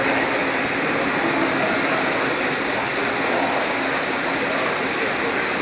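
Anderson Maxxis 5-axis CNC router running, its spindle head working around a tall block: a steady rushing noise with a faint steady hum underneath.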